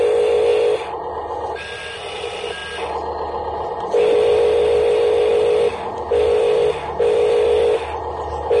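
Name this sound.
RC model motor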